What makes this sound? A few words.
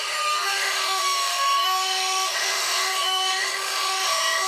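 die grinder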